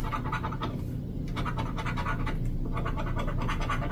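A coin scratching the coating off a California Lottery "100X" scratch-off ticket in rapid, quiet back-and-forth strokes, with a short pause about a second in.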